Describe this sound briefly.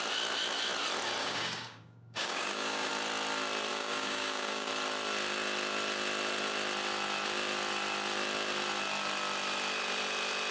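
Corded hammer drill boring into a concrete floor through the bolt holes in a steel anvil stand's foot plate, making holes for 3/8-inch wedge anchors. It runs briefly, stops for a moment.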